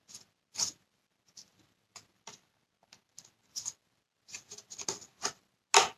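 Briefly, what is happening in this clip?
Irregular small plastic clicks and snaps as rubber domes are pressed into the plastic plate of a Dyson Cinetic Big Ball cyclone unit by hand.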